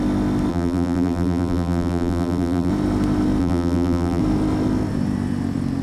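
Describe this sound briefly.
Yamaha TW200's air-cooled single-cylinder four-stroke engine running as the bike is ridden.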